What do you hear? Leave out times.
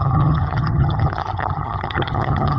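Muffled underwater noise picked up by the camera: water surging and sloshing, with many small sharp clicks scattered throughout.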